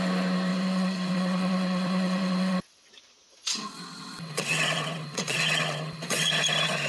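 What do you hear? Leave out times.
Derbyshire Model A lathe running with a steady motor hum while a carbide insert tool cuts a metal bolt, a continuous scraping sound.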